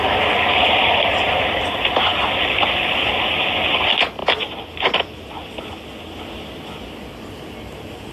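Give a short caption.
A voice-recorder app's recording played back through a phone's speaker.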